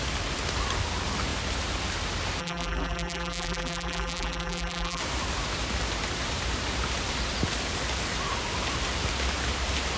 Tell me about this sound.
Light rain in the forest
Light rain in the middle of a "nature walk" in Black River Gorges National Park.